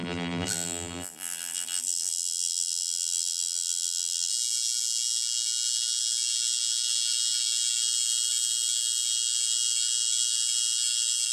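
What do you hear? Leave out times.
AC TIG welding arc from a Lincoln Electric Square Wave TIG 200 on aluminum, set to 120 Hz.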